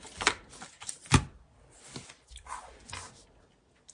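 Paper sticker sheets being handled on a desk: short rustles and light taps, with one sharp knock about one and a half seconds in.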